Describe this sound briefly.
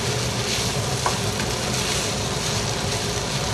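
A wooden spatula stirring and scraping cooked rice into a tomato mixture in a nonstick skillet over a gas burner, with a steady sizzle underneath. The spatula knocks sharply against the pan a few times.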